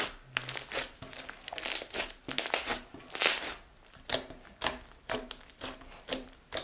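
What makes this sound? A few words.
slime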